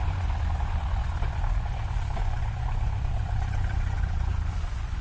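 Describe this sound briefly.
Tractor diesel engine running steadily under the load of a heavily loaded sugarcane trolley.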